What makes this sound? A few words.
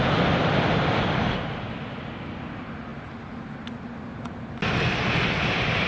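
bullet train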